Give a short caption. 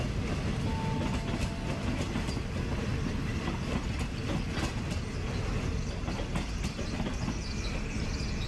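Train of passenger coaches rolling away over the track: a steady low rumble with wheels clicking over rail joints and several brief wheel squeals.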